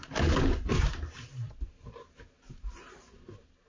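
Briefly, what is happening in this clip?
A cardboard shipping box being cut open and its flaps pulled back, with scraping cardboard and rustling crumpled packing paper.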